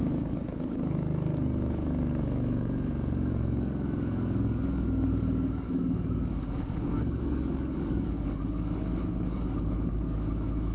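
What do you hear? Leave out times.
Suzuki V-Strom 650's V-twin engine running under way. Its pitch rises and falls repeatedly as engine speed changes.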